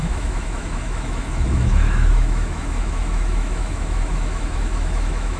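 Car engine running at idle, a steady low rumble.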